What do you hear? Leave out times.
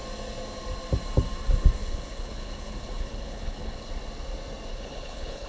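A boat motor's steady hum with several whining tones, heard underwater, with scattered low thumps and knocks.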